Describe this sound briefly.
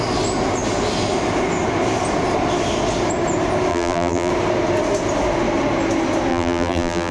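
Cabin running noise of an Alstom Metropolis C751A metro train.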